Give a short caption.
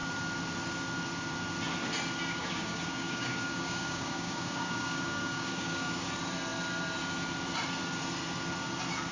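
Steady hiss and hum of a spray booth's ventilation with a compressed-air spray gun spraying coating onto hanging parts.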